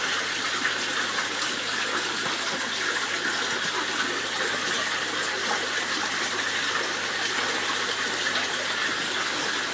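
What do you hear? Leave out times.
Water pouring steadily from a pipe into a koi pond, a constant splashing rush with no break.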